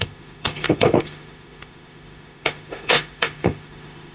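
A series of sharp taps and clicks in two main clusters, about a second in and about three seconds in, from stamping and inking supplies being handled on the craft desk.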